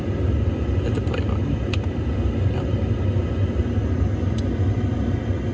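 A steady low rumble inside a pickup's cab, with a few faint clicks.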